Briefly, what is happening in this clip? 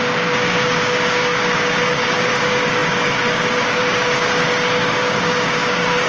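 John Deere 8000R-series tractor and the Amadas peanut combine it pulls running steadily while picking peanuts: an even machinery drone with a constant whine.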